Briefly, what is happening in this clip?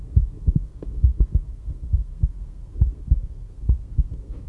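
Normal resting adult heartbeat heard through a stethoscope over the mitral area at the apex: a steady train of low lub-dub beats made by the heart valves closing.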